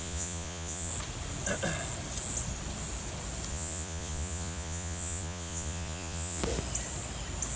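A driver striking a golf ball off the tee: one sharp crack about six seconds in. High insect chirping repeats evenly throughout.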